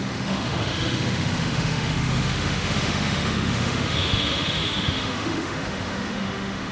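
Steady background noise of road traffic, with two brief faint high tones, about half a second in and again around four seconds in.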